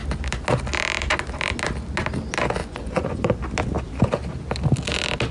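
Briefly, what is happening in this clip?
A kitten's mouth noises close to the microphone: a run of small irregular clicks and smacks.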